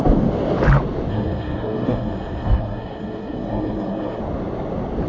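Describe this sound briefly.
Steady rushing of a glacier-fed river in flood, whitewater churning around a kayak as it is paddled through continuous rapids.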